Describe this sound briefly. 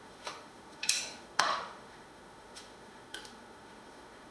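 Metal spatula scraping and tapping on a stone countertop as thick cooked gram-flour batter is spread thin.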